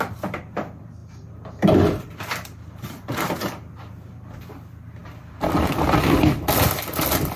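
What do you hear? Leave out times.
Groceries being handled and put into a fridge.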